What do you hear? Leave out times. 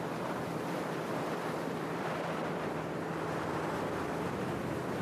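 Steady rush of water and wind on the microphone aboard a moving motorboat.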